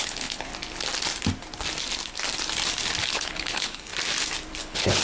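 Crinkling of the plastic bags that hold a plastic model kit's parts, handled and shifted about, with a couple of soft knocks about a second and a half and about five seconds in.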